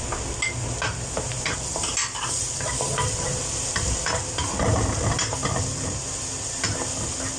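Chopped onion and garlic sizzling in oil in a stone-coated nonstick frying pan, stirred with a wooden spatula that scrapes and taps against the pan now and then.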